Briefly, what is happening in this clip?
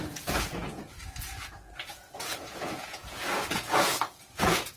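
Paper sacks of cement being thrown down and stacked one on another: irregular dull thuds, with the paper bags rustling and scraping.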